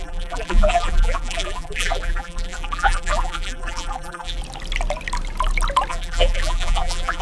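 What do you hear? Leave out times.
Shallow stream water rushing and gurgling over rocks, continuous and uneven, over a steady low rumble.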